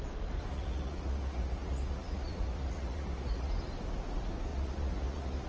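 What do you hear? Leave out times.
Outdoor ambience: a steady low rumble with faint, scattered bird chirps.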